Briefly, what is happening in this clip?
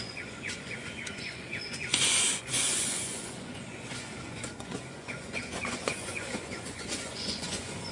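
Woodland ambience of small birds chirping in quick repeated notes, with a few thin high whistles.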